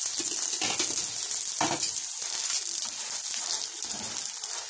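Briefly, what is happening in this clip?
Melted ghee sizzling and crackling on a hot tawa as it is spread over a potato-stuffed paratha with a spoon.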